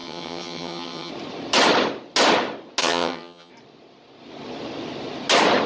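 Arex Rex Alpha 9mm pistol fired one-handed five times. Three quick shots come about half a second apart, then after a pause of about two and a half seconds two more, each with a short echoing ring.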